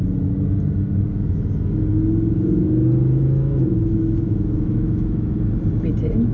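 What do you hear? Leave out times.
Audi R8 V10 Plus's naturally aspirated V10 heard from inside the cabin, pulling away gently at low revs and low speed. The note rises and falls in pitch a few times as it moves up through the first gears.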